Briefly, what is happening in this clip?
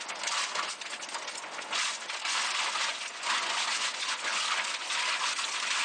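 Vogelsang XRipper twin-shaft grinder crushing and shredding meat: a loud, continuous crunching and crackling with irregular snaps.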